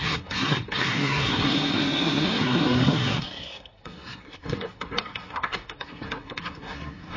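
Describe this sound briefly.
Cordless drill driving a self-tapping sheet-metal screw into a metal drawer runner.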